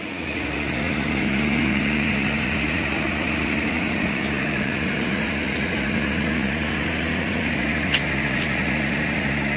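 An engine running steadily with a constant low hum and hiss; two faint clicks come near the end.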